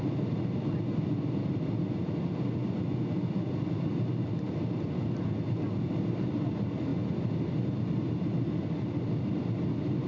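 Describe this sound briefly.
Steady cabin noise inside a Boeing 757 airliner on descent: the low rumble of the engines and the airflow.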